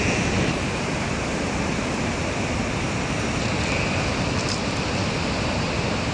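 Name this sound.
ambient noise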